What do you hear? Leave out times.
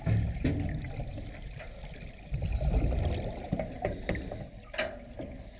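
Muffled underwater sound picked up by a camera in its waterproof housing: water surging and gurgling in uneven swells.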